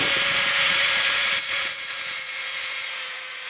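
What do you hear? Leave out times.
A high-speed power tool running steadily with a high whine, working on a catalytic converter's seized steel studs.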